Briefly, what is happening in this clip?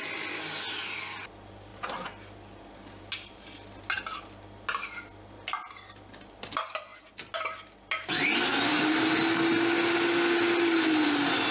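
Electric hand mixer with twin wire beaters running steadily through cake batter in a stainless steel bowl.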